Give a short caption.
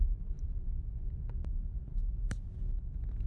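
Steady low road rumble inside a moving tour bus, with a few light clicks and rattles.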